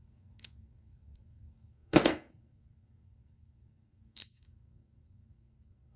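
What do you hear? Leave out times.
Thick poker-chip-style game tokens clacking against one another as they are moved one at a time through a stack held in the hand.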